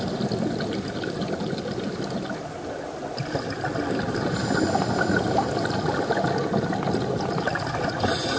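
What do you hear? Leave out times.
Underwater sound from a diving camera.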